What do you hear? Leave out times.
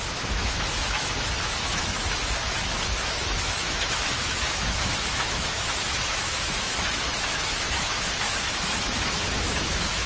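Heavy rain drumming on the roof and windows of a motor grader's closed cab, heard from inside.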